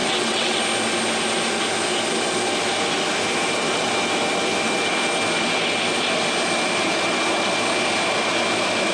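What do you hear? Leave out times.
Lockheed TriStar's Rolls-Royce RB211 turbofans running at taxi power.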